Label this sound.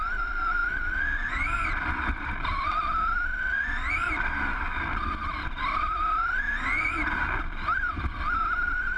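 RC car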